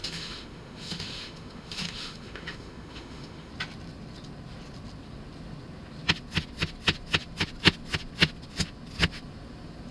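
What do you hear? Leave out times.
A kitchen knife chopping leafy greens on a plastic cutting board.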